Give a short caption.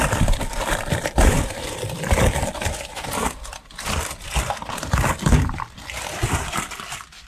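Crackling, scraping and knocking as a parchment-paper-covered backing plate is pulled free of cured fiberglass resin and handled, with many irregular knocks throughout.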